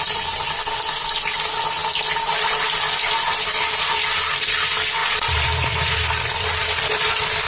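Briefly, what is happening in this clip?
Green chillies and ginger-garlic paste sizzling and crackling in hot oil in a kadhai.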